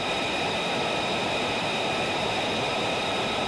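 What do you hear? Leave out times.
F-35 fighter's single jet engine running on the ground, a steady high-pitched whine over a rushing noise that jumps in loudness several times.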